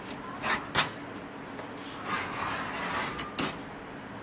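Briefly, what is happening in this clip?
Hand knife scraping and cutting a piece of sheet material on a work table.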